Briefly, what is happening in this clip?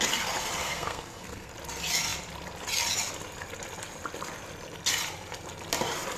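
A metal ladle stirring rice through boiling spiced water in a cooking pot. It scrapes repeatedly and clicks now and then against the pot over a steady bubbling hiss.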